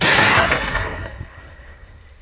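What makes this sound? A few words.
blank pistol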